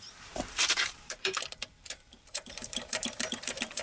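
Hand ratchet on a 5/8 spark plug socket clicking in a quick, even run of about seven or eight clicks a second, from about halfway in. A few scattered clicks and knocks come before it.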